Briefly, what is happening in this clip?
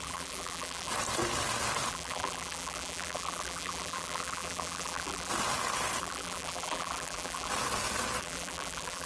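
Rice and peas sizzling in butter in a non-stick frying pan, stirred with a wooden spoon.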